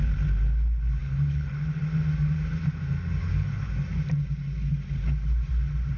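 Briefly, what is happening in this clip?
Vehicle driving along a muddy dirt track: steady engine drone under a heavy low rumble, with no break.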